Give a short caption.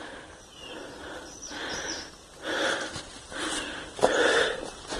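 A person breathing hard close to the microphone while climbing.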